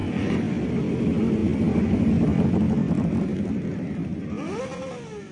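Many motorcycle engines running as a group rides past in traffic, a dense steady engine noise that is loudest in the middle. Near the end a tone rises and then slowly falls, and the sound fades out.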